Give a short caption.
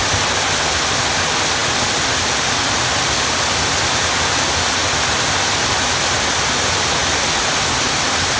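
Waterfall pouring down a rock face into a pool: a steady, even rush of falling and splashing water.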